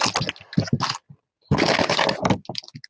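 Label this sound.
foil wrapper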